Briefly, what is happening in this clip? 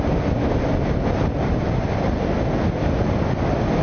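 Steady wind rush over the microphone of a moving motorcycle, with the Royal Enfield Continental GT 535's single-cylinder engine running at a steady cruise underneath.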